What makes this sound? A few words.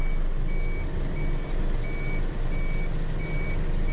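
reversing alarm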